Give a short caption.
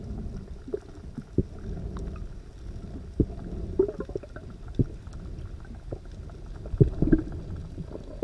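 Muffled underwater sound through an action camera's waterproof housing: a low rumble of water with many scattered sharp knocks and clicks.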